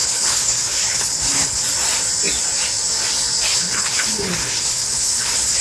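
Steady high-pitched chorus of forest insects, with a faint click near the start and a few faint short low squeaks in the middle.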